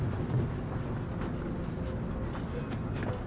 Tallinn, Tartu maantee
old school mechanic ticket stamp in tram, from soviet times, will probably disappear soon and be replaced by electric systems
Tallinn, Estonia, 22 April, 11:20